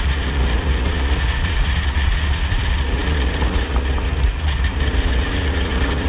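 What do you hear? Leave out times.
Motorcycle engine running on the road under heavy wind rumble on the handlebar-mounted camera.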